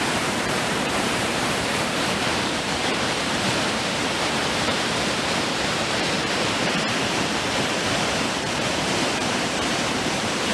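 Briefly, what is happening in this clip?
A flood-swollen mountain stream rushing over rocks: a loud, steady wash of white water.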